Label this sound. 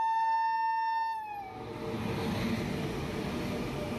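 train horn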